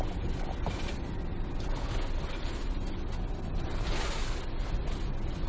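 Campervan cab noise on a bumpy, potholed road: a steady low rumble of engine and tyres with creaks and rattles from the van's interior fittings, and a sharp click right at the start.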